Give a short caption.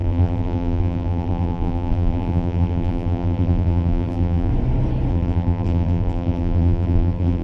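MTR Tung Chung line train running at speed, heard from inside the passenger car.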